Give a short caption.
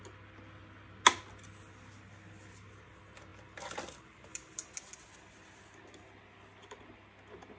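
Irregular sharp clicks and knocks of a vacuum cleaner's plastic housing and wire connectors being handled, about a dozen scattered through with a few louder ones, over a faint steady low hum.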